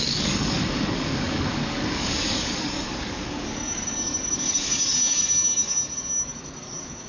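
ED4M electric commuter train rolling slowly along the platform: a low rumble with repeated high-pitched squeals from its wheels and brakes. About halfway through, a thin steady high whine sets in, and the sound fades as the train slows.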